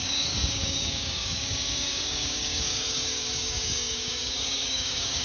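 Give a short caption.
SJRC S70W GPS quadcopter's motors and propellers whining steadily as it flies low and climbs, with wind buffeting the microphone.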